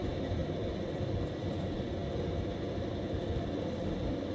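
Steady rushing background noise that keeps an even level, with no distinct knocks or clicks.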